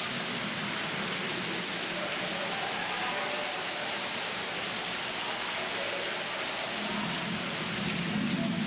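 Water pouring down the artificial rock cliff of a simulated flash-flood exhibit, a steady rushing hiss like heavy rain. A deeper rushing sound swells and grows louder about seven seconds in.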